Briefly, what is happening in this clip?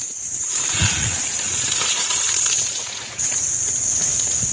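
Dry leaves rustling and crackling in bursts as a Komodo dragon jerks and drags a wild hog carcass it is swallowing.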